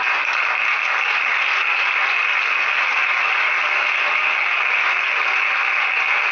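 Audience applauding: steady, dense clapping with no break.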